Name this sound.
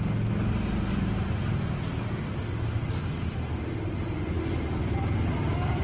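traffic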